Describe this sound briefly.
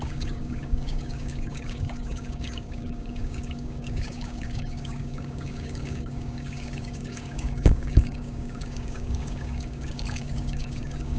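Pool water sloshing and trickling as a hand works underwater, pressing epoxy putty into a crack in the pool's pebble finish.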